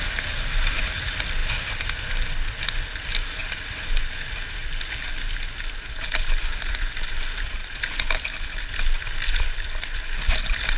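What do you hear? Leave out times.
Trek Slash full-suspension mountain bike descending a dirt trail: knobby tyres rolling over dirt and gravel, with the bike knocking and rattling over bumps over a constant low rumble.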